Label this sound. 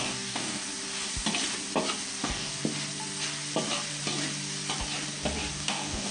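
stir-frying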